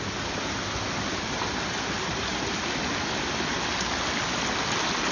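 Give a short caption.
Shallow stream running over rocks.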